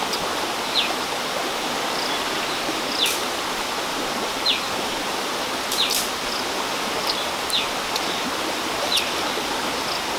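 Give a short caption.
Outdoor ambience: a steady hiss.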